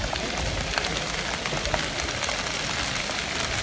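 Ground-level fountain jets splashing onto paving, a steady spattering hiss of falling water.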